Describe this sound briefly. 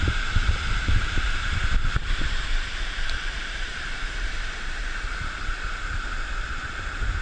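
Hot-spring waterfall rushing steadily into the pool, with uneven low rumbling buffeting the microphone.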